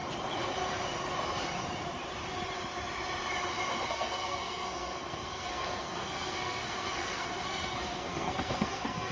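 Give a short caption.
Container freight train approaching and passing.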